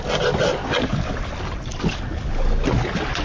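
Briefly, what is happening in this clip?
Steady wind and water noise around a small boat on open sea, with scattered knocks and clicks from handling gear on deck.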